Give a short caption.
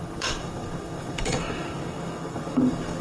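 Several sharp clinks and knocks of a metal utensil against a cast-iron frying pan as stuffed turkey escalopes are set into the sauce.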